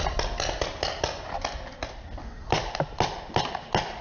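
Paintball markers firing: a run of lighter pops, then from a little over halfway louder, sharp shots coming about two to three a second.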